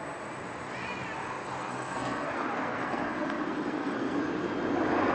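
Small electric motor and propeller of an E-flite Apprentice radio-controlled trainer plane running on the ground, growing louder toward the end, with a brief wavering whine about half a second in.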